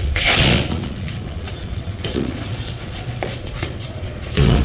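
Gloved strikes landing on a sawdust-filled hanging heavy bag: two loud thuds about four seconds apart, with a few light knocks between them.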